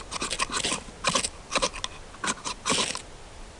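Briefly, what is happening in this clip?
Ferro rod (firesteel) scraped hard again and again over a bundle of dry clematis tinder: a dozen or so sharp, rasping strikes in irregular runs, throwing sparks to light a campfire.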